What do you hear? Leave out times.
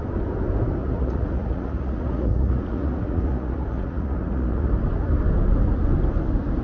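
Jet aircraft passing overhead at a distance.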